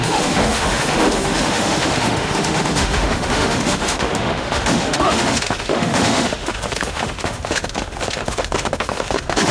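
Heavy gunfire in a battle: many rifle and machine-gun shots overlapping in a dense volley. The shots come further apart in the second half.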